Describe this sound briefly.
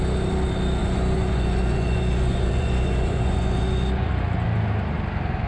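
Engine of a Woodland Mills HM130MAX portable bandsaw mill running.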